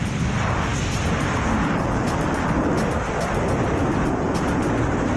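Freefall wind rushing over a body-mounted camera's microphone in a tandem skydive at about 120 miles an hour: a loud, steady buffeting noise heaviest in the low end.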